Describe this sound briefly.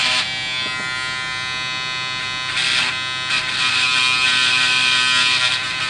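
Mini linear electric sander pen running at full speed with a steady electric buzz, its reciprocating tip sanding through a plastic model-kit nub.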